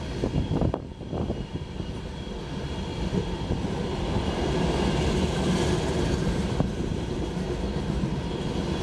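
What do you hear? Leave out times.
A loaded sand train of covered hopper cars rolls past close by, its steel wheels rumbling and clacking over the rails in a steady, loud stream.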